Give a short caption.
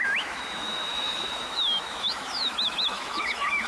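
Rainforest ambience of bird calls over a steady hiss.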